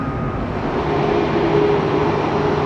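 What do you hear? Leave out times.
Twin-engine Airbus A321 jetliner taking off.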